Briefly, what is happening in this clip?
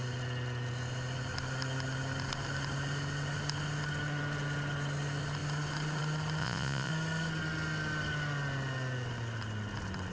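Go-kart engine heard from on board, running steadily under load.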